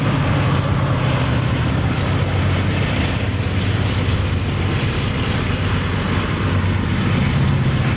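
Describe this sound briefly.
Norfolk Southern diesel freight locomotives pulling a container train past, a steady low engine drone over the rumble and clicking of wheels on the rails.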